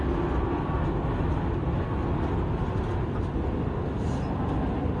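ANA Boeing 787 airliner on final approach with its landing gear down, its jet engines making a steady low rumble.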